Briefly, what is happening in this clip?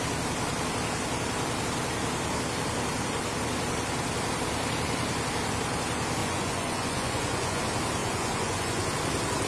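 Richpeace Dynamic multi-head computerized embroidery machine running, its many needle heads stitching lace at once. It makes a steady, loud mechanical noise with a low hum underneath.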